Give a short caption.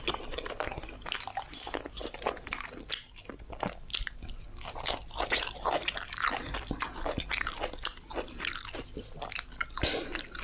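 A person chewing mouthfuls of aloo paratha with masala dahi: continual wet smacking and soft crunching.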